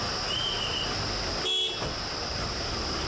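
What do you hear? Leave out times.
Road vehicle running steadily on a mountain road, heard from on board.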